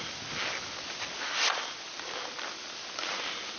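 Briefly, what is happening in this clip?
Handling noise from a plastic lantern, a USB charging cable and a phone: scattered light clicks and jacket rustle over faint outdoor background.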